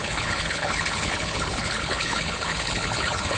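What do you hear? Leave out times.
Steady gush of water running into a small concrete pond, churning its surface.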